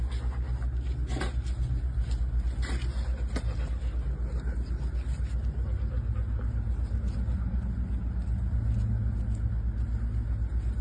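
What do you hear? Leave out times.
A steady low mechanical rumble with a fast, even pulse, with a few faint clicks over it.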